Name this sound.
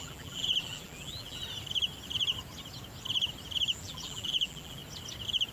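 cricket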